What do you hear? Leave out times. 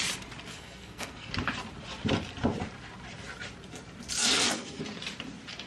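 Handling noise: a disposable gown rustling and a clear plastic face shield being handled, in short scattered rubs and light knocks.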